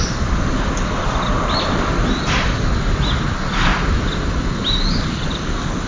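Footsteps of someone walking, a soft step about every second and a bit, with a small bird giving short chirps every second or two over steady outdoor background noise.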